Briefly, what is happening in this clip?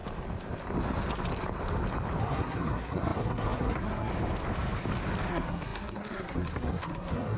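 Wind buffeting an action camera's microphone, with a rapid, irregular clatter of small clicks and knocks throughout.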